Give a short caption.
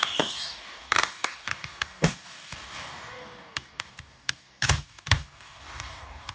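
Aerial fireworks launching and bursting, a long irregular run of sharp bangs and crackles.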